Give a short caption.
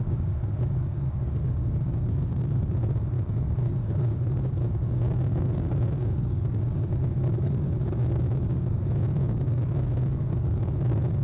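Steady low rumble with a faint hiss above it, unchanging throughout; no calls or distinct sounds stand out.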